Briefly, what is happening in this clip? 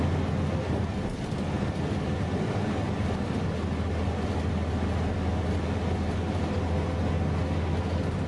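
Mercedes-Benz O407 bus under way, heard from inside the passenger cabin: a steady diesel engine drone with road noise.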